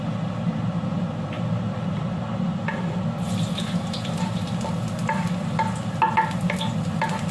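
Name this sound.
frying food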